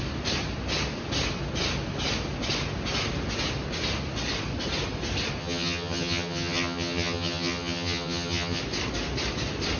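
A hot-sealing plastic bag making machine running, beating out a fast regular rhythm of short hissy strokes, about three to four a second, over a steady low hum.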